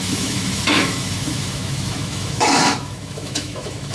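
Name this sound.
wok stir-frying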